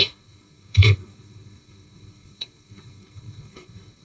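Computer mouse clicking: one sharp click about a second in, then a few faint clicks near the end.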